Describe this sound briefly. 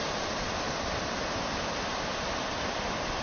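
Steady, unbroken surf noise from waves washing onto a sandy beach.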